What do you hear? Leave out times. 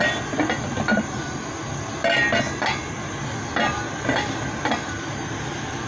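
Aluminium lid of a pot of boiling rice clinking against the rim, about nine sharp metallic taps at irregular intervals, as the steam lifts and drops it. A steady hiss runs underneath.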